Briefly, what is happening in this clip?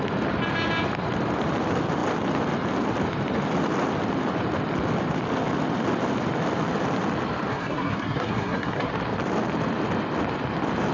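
Steady wind and engine noise from a motorcycle riding along a road, heard from the rider's seat.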